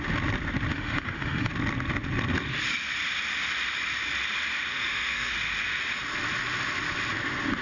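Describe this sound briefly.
Loud wind buffeting the helmet camera's microphone in skydiving freefall.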